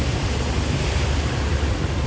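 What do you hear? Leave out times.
Steady wind rumble on the microphone aboard a moving river tour boat, with the boat's engine and water noise underneath.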